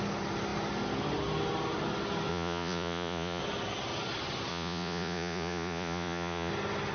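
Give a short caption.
A compact loader's engine running steadily.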